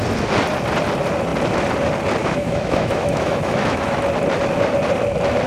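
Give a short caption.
Wind buffeting the camera microphone on a moving mountain bike, mixed with the rumble and rattle of the bike rolling over rough grass.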